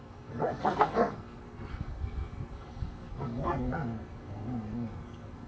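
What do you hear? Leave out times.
Dog barking.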